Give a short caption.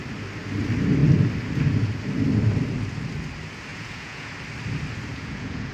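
Heavy rain pouring steadily.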